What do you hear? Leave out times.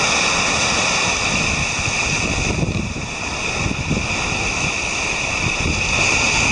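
Ocean surf breaking and washing over rocks.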